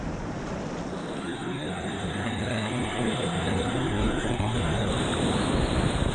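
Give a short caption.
Whitewater rapids rushing and splashing loudly and steadily right around a kayak as it paddles through them.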